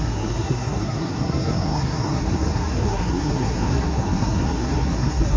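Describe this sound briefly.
Rolls-Royce RB211-535E4B turbofans of a Boeing 757-200 heard from inside the cabin, spooling up for takeoff.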